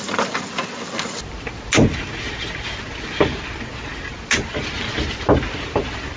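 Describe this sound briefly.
Yardlong bean pods being picked by hand: leaves and vines rustle, with scattered sharp snaps and clicks as the stems break.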